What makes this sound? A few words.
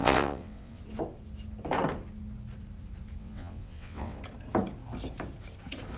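cordless driver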